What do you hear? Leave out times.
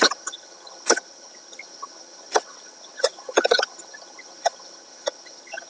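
Computer keyboard keystrokes.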